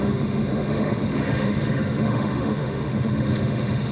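Steady low hum of a badminton arena's ambience, crowd murmur and hall noise, with no clear shuttle strikes.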